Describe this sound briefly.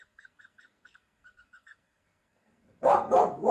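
English Springer Spaniel barking in repeated bursts of several loud barks, about half a dozen bursts. It is reacting to a predator call from a coyote-hunting video on a laptop, which it takes for an animal. Fainter pulsing tones from the laptop come in between the bursts.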